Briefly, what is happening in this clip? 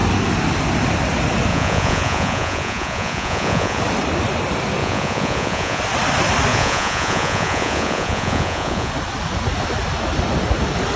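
Small sea waves breaking and washing up a sand beach.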